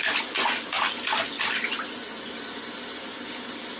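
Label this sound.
shower head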